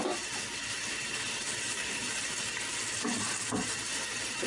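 Finely diced onion sizzling steadily in olive oil in a small stainless steel saucepan, with a few short knocks about a quarter second in, twice around three and a half seconds in, and once near the end.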